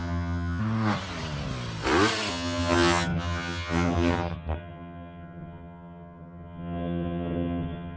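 Dirt bike engines revving, the pitch rising and falling again and again as the throttle is worked. After a cut about three and a half seconds in, another dirt bike's engine runs more steadily and gets louder near the end.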